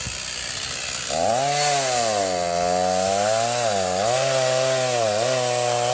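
Small petrol engine starting up about a second in and running, its speed rising and falling unevenly.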